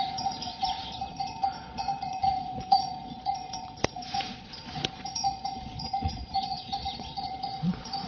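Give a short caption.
Livestock bells on a flock of sheep and goats jingling and clanking steadily as the animals graze and move.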